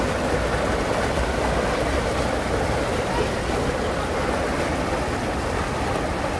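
Water rushing steadily out of the mouth of an enclosed tube waterslide and churning in the run-out trough below it.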